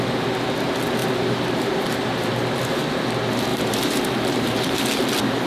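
Restaurant kitchen ambience: a steady ventilation hum and noise, with light crackling and clicking that thickens about three and a half seconds in.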